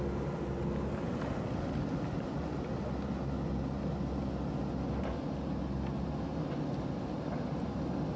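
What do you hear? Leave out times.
JCB backhoe loader's diesel engine running steadily under load while the steel digging bucket scrapes and knocks against rock and stones clatter.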